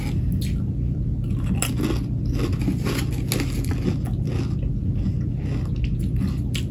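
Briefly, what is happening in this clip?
Pringles potato crisps being chewed close to the microphone.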